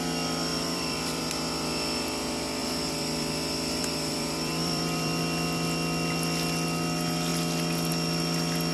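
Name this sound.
pressure washer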